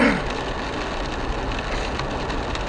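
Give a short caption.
Steady in-cabin road noise of an Isuzu MU-X driving on a wet road in rain: tyre hiss on the wet surface over the engine's hum.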